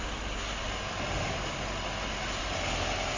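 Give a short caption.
The engine of an amphibious aquatic weed-harvester boat running steadily, with its paddle wheels churning and splashing water.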